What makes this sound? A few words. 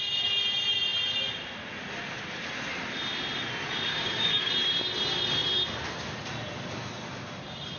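vehicle horn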